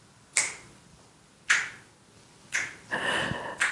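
Four finger snaps, about one a second, made by hands snapping at the high, side and low points of an arm-coordination exercise.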